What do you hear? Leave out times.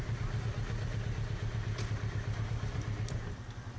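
Kawasaki Z650's parallel-twin engine running at low speed as the motorcycle pulls up to a fuel pump.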